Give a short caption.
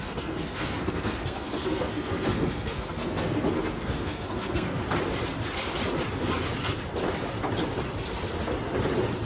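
Freight train of covered goods wagons rolling past at close range: a steady rumble of steel wheels on the rails with continuous clicking and clatter from the wheels and couplings.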